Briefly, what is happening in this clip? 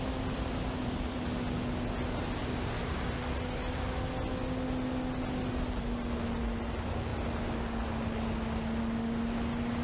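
Honda CBR sportbike's inline-four engine running at a steady cruising speed, its note holding nearly level with slight rises and dips, under a constant rush of wind and road noise.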